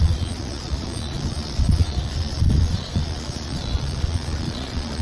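Strong storm wind gusting through trees, with gusts buffeting the microphone as low rumbles, loudest about one and a half and two and a half seconds in.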